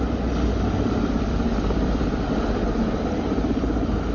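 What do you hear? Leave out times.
Four Mil Mi-17 twin-turbine transport helicopters flying overhead in formation. Their rotor and engine noise is loud and steady, with a heavy low rumble.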